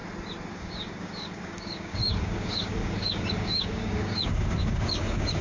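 Newly hatched chicken chicks peeping: short, high, falling peeps, about two or three a second. A low rumbling noise comes in about one and a half seconds in and grows louder near the end.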